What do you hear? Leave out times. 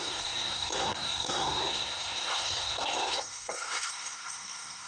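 Potato balls deep-frying in hot oil in a kadhai, sizzling steadily.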